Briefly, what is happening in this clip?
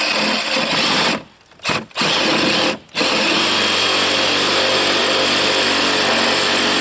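Cordless reciprocating saw cutting through a sheet of OSB, running steadily under load.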